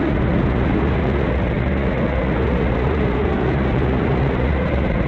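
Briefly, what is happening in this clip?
Brushless motors of a 5-inch FPV racing quadcopter (2206, 2522 kV) whining in flight over a loud rushing noise.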